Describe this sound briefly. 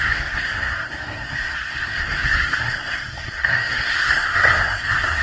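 Wind buffeting an action camera's microphone during a fast ski run.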